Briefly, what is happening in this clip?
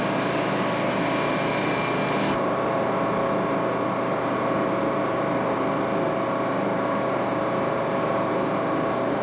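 Engine of a P-811 track renewal machine running steadily, a constant drone with several steady tones.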